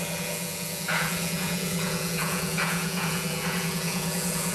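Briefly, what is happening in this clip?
Biesse Skill 1536 CNC router's spindle running steadily with a shaping bit cutting a curved handrail part.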